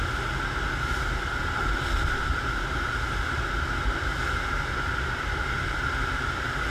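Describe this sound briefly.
Steady rush of water from a FlowRider sheet-wave machine, a thin sheet of pumped water pouring up over the padded ride surface without letting up.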